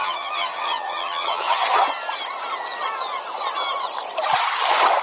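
A flock of birds calling, many short overlapping calls at once, with two louder rushing swells of noise, one about one and a half seconds in and one near the end.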